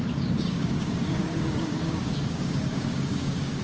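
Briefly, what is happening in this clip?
Bumblebee buzzing with a low, steady hum while foraging on phacelia flowers.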